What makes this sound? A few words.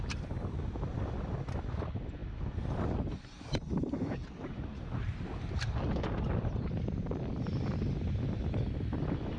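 wind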